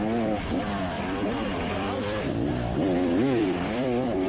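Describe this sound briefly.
2024 KTM 300 XC's two-stroke single-cylinder engine being ridden off-road, its revs rising and falling over and over as the throttle is worked.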